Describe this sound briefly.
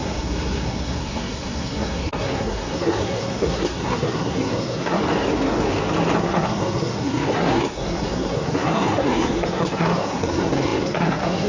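Multihead weigher running on a biscuit packaging line.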